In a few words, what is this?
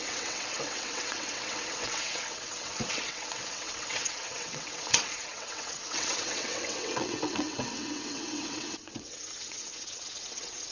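frying food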